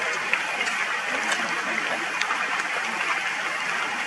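Rain falling steadily: an even hiss with a few sharp drip ticks scattered through it.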